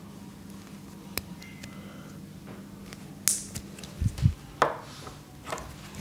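Handling sounds of a straight shavette razor as the barber works its blade in his hands: a light click, a short sharp scrape about three and a half seconds in, then two dull knocks and a couple more clicks, over a steady low hum.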